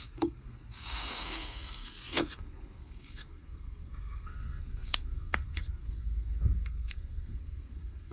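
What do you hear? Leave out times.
Adhesive-backed cork tape being peeled off a smooth panel.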